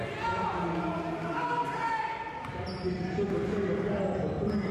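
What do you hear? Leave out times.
Basketball bouncing on a gym floor during play, with voices echoing in a large hall.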